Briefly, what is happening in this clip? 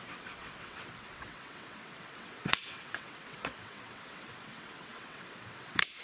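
Dry deadwood sticks cracking and knocking as firewood is picked up and tossed onto a pile: a handful of sharp single cracks.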